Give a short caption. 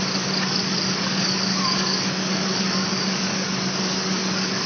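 Insects chirring: a high trill that comes and goes over a steady high hiss, with a faint low steady hum underneath.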